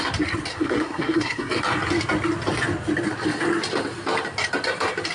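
Steel bowls clinking and knocking while a hand stirs and smears yogurt around a steel bowl, in a quick run of short clicks and clatters.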